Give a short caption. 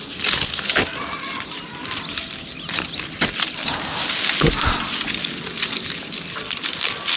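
Clove tree leaves and twigs rustling and crackling as a hand moves through the branches among the bud clusters.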